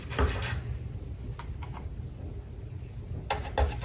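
Paintbrush stroking clear varnish onto the bare wood inside a model boat hull: faint brushing and scraping, with a light knock about half a second in and a quick run of small knocks near the end.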